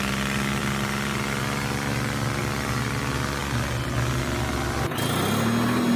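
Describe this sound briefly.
Tractor engine running.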